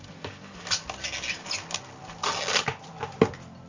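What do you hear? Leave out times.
Kitchen handling sounds.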